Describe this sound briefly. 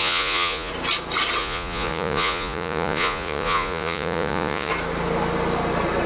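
An engine-driven forage chopper running steadily while its blades cut plant material, with sharp crunches and cracks as pieces are chopped.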